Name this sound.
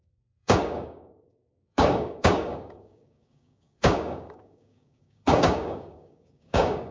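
pistol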